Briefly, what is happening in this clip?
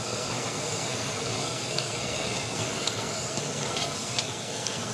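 Steady hum and hiss of running IMAX 70mm film projection equipment, with a few light clicks and taps as film is threaded by hand into the projector.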